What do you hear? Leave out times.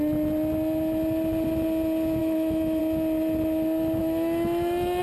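Sport motorcycle engine running hard at high revs, heard from a camera mounted on the bike, with wind rushing past.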